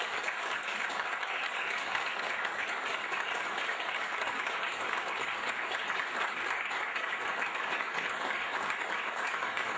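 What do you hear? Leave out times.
Sustained applause from a roomful of seated people clapping.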